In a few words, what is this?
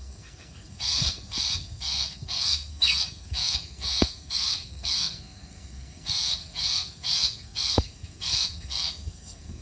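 lovebird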